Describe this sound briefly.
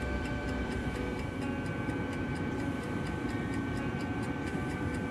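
Helicopter cabin noise in flight: a steady drone of engine and rotor with a constant high whine and a fast, regular faint ticking over it.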